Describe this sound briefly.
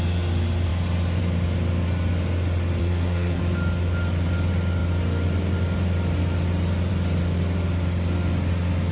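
Steady low drone of a light aircraft's piston engine and propeller in flight, heard inside the cabin.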